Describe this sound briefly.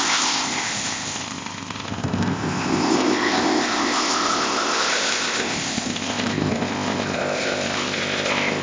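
Several quad ATV engines running and revving as they drive through water and mud, the pitch rising and falling with the throttle, over a steady splashing hiss.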